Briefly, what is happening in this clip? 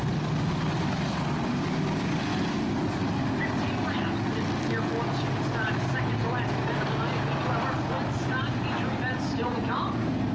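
A pack of dirt-track street stock race cars under race power, their engines making a loud, steady, blended drone as the field circulates.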